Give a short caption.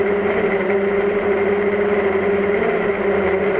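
DJI Phantom quadcopter's motors and propellers whining steadily in flight, heard from the GoPro mounted on the airframe.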